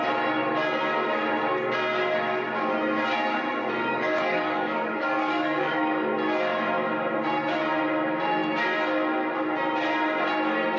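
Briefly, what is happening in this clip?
Several church bells ringing together in a full peal, their strikes overlapping in a dense, continuous clangour at a steady level.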